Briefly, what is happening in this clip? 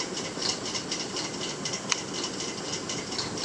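Night insects chirring steadily as a dense, rapid, high-pitched pulsing, over a faint even hiss.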